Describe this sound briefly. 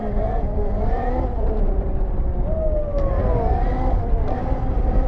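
MotoFlow K3000 electric dirt bike riding under power. Its motor and drivetrain whine rises and falls in pitch as the throttle is worked, over a heavy low wind rumble on the microphone.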